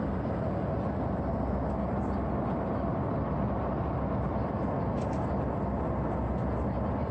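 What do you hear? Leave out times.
Steady engine and airflow noise inside the cabin of an Airbus A330 airliner, an even, unchanging drone with a few faint ticks and rattles.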